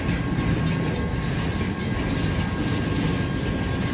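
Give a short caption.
A string of empty flatcars on a freight train rolling past: a steady rumble and rattle of steel wheels on rail.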